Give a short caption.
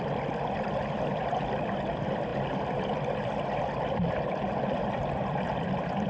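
Spring-fed river water flowing past a camera submerged in the current, a steady, muffled rushing. A few brief low knocks break through.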